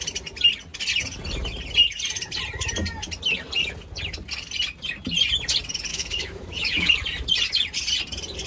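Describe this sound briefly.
A flock of budgerigars chirping and warbling continuously, with occasional wing flaps and small knocks from a wooden nest box being handled.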